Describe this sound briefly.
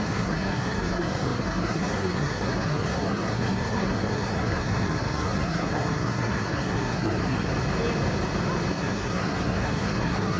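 Air-cooled Deutz diesel engine of an Otokar M-2000 bus running as the bus drives, heard from inside the cabin as a steady, loud drone.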